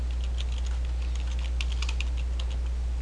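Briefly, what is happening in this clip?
Computer keyboard being typed on.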